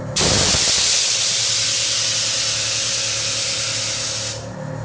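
Air ride suspension dumping air from its airbags: a loud, steady hiss comes in sharply about half a second in and stops after about four seconds as the car body drops onto its lowered stance.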